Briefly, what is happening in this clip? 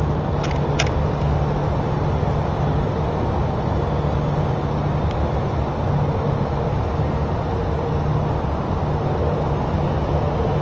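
Steady low rumble of distant road traffic.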